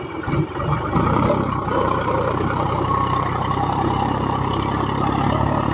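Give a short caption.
John Deere 5050D tractor's three-cylinder diesel engine running steadily under load while pulling a mouldboard plough in low third gear.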